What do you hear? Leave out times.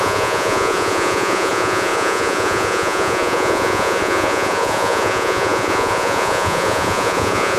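Electric hair clippers fitted with a guard, running with a steady hum as they cut through long hair.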